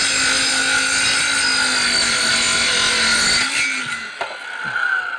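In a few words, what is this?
power saw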